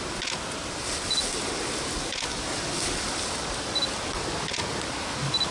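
Camera shutter clicks about every two seconds, each coming shortly after a short high beep.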